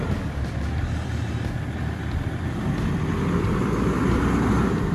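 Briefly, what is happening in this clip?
Range Rover engine running as the 4x4 drives slowly along a rough lane.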